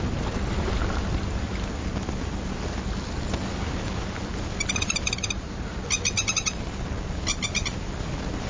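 A bird calling in three short bursts of rapid, repeated notes in the second half, over a steady low background rumble.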